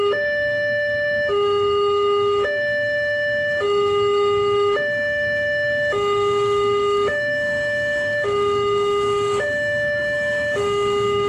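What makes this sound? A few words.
level crossing alarm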